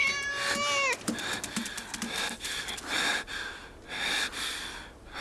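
A cat meows once, a drawn-out call of about a second that bends down at its end, followed by a few soft taps.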